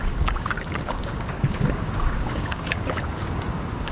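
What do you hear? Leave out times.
Kayak paddle strokes with water splashing and lapping against the hull, in an irregular run of splashes.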